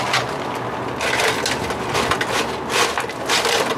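Cardboard french-fry carton being handled and fries tipped into a plastic blender jar: a string of light rustles and soft taps, busier in the second half.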